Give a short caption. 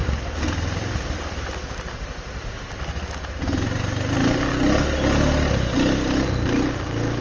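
Kawasaki Prairie 360 ATV's single-cylinder four-stroke engine running under load as the quad drives up a shallow creek, its pitch rising and falling with the throttle, with water splashing from the wheels.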